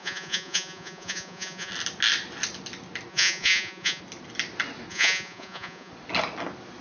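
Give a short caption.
Kitchen scissors snipping and cracking through the shell of a cooked king crab leg.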